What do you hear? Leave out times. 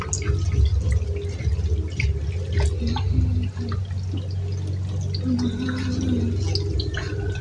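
Water splashing and dripping as raw tripe and intestines are squeezed, lifted and turned by hand in a plastic basin of water.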